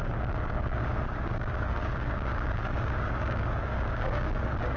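Bus engine and road noise heard from inside the passenger cabin: a loud, steady low rumble.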